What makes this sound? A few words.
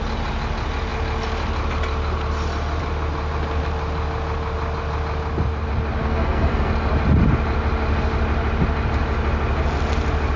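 concrete pump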